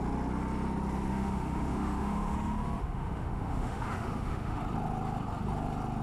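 Go-kart engine running hard at speed, heard onboard; its note climbs slightly for about three seconds, then changes as the throttle eases and picks up again.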